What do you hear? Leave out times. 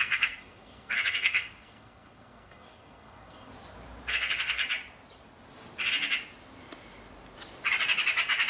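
Eurasian magpie giving its harsh rattling chatter, the alarm call magpies use to mob a predator. It comes as eight short rattles at irregular gaps.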